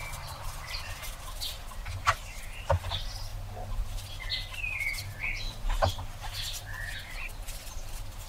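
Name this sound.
bird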